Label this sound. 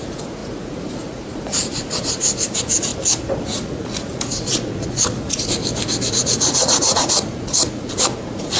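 hand filing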